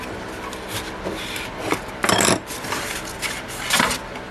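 Cardstock being handled and rubbed with a bone folder: a few short rustling scrapes of paper, the longest a little after two seconds in, and a sharper tap about four seconds in.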